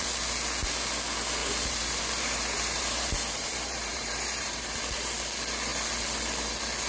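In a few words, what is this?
welding arc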